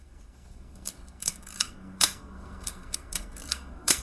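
Leica M3 rangefinder camera's mechanism clicking as it is worked by hand with its baseplate off: about ten sharp metallic clicks, the loudest a little past two seconds in.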